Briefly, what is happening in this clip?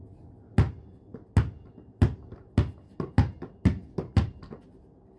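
Basketball dribbled on concrete paving slabs.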